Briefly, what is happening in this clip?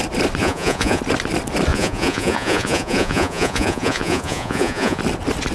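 Bow drill being worked: a wooden spindle spun back and forth by a cord bow, grinding in its hollow in a tinder-fungus hearth, giving a steady, dense dry scraping. It is the friction stage of making fire, heating the hearth toward an ember.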